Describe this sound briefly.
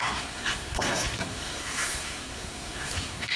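Pages of a hardcover picture book being turned and handled.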